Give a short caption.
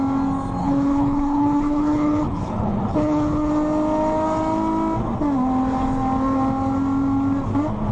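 Racing car engine revving hard.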